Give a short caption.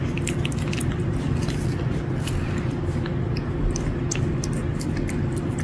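Cat licking a lickable cat treat from a squeezed tube.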